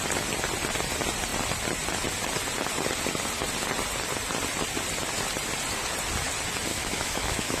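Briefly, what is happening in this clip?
Steady rain falling on muddy ground, puddles and leaves, with many small drop impacts pattering through it.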